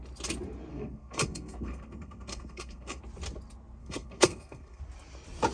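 Keys jangling, with irregular clicks and knocks over a low steady hum; the sharpest knock comes about four seconds in.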